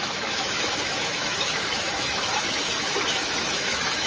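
Steady rush of flowing water in a channel.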